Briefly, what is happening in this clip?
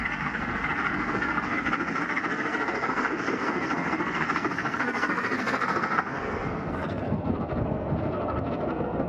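LMS Royal Scot class steam locomotive 46115 Scots Guardsman working hard up a steep bank into a strong headwind.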